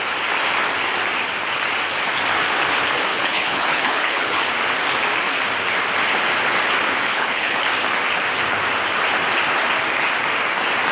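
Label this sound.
applause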